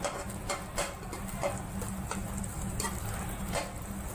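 Beaten egg sizzling in hot oil in a non-stick pan while a metal spatula breaks it up, its edge clicking and scraping against the pan at irregular moments.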